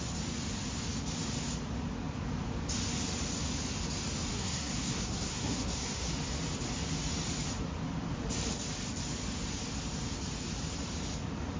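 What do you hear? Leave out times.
Air-atomising paint spray gun hissing steadily pass after pass.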